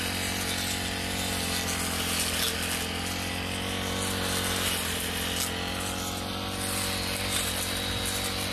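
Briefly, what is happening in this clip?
Petrol brush cutter with a freshly sharpened metal blade cutting weeds while held at fairly low engine speed, so that the sharp blade tips do the cutting without high revs.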